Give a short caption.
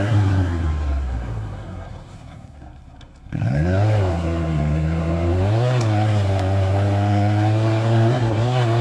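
Jeep CJ engine revving hard under load as it crawls up a steep dirt slope. Revs rise and fall with the throttle.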